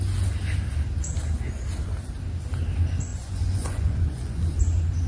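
Outdoor woodland ambience: a steady low rumble with scattered faint, high-pitched chirps.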